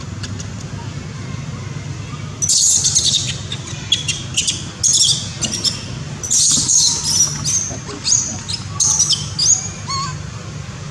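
Young long-tailed macaque screaming in shrill, high-pitched bursts that start about two and a half seconds in, repeat many times, and die away near the end. These are distress screams of a big infant being rebuffed by its mother as she weans it.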